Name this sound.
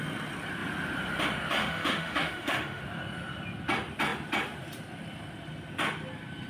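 knocking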